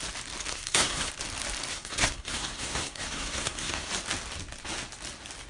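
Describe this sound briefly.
Clear plastic bag crinkling and rustling as a shirt is pulled out of it.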